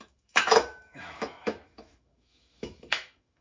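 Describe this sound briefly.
Hammer blows on the center iron of a partly dismantled Mazda 12A rotary engine, working against a dowel that binds and lifts with the iron. There are about five metallic knocks.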